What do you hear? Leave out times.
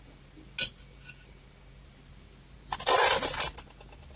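Metal spoon scraping and clinking in a paper-lined steel pot as cooked biscuits are lifted out.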